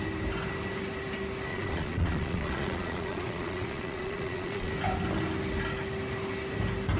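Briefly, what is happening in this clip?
HTQF 920T automatic carton box forming machine running.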